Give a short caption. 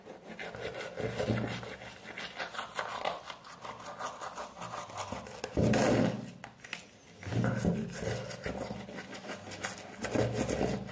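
Manual toothbrush scrubbing teeth: rapid back-and-forth bristle strokes.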